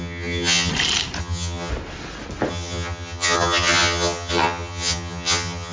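A bunch of keys on a car key fob jingling in a hand, with a string of sharp clicks and clinks, loudest about three and a half seconds in, as a front door is unlocked and opened.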